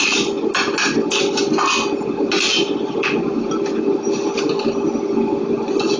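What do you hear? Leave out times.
Kitchen dishes and utensils clinking and knocking against each other and the counter as they are handled.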